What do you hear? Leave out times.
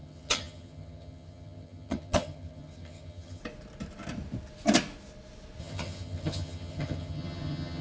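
Scattered light clicks, knocks and clinks of dishes and small objects handled behind a café bar over steady room tone.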